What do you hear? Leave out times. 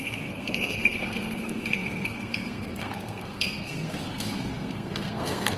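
Light metallic jingling and clinks, a few sharp ticks spread through, over a low murmur in the room.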